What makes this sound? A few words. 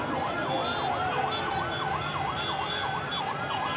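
siren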